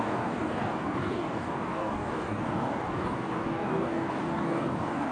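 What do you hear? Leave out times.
Busy city street ambience: steady traffic noise mixed with the chatter of passing pedestrians.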